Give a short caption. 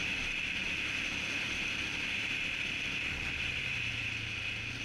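Polaris Outlaw 525 ATV's KTM-built single-cylinder four-stroke engine under way on snow.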